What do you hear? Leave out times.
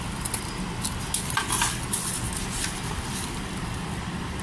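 Scattered light clicks and rustles of hands handling a thin copper foil strip and cylindrical lithium cells.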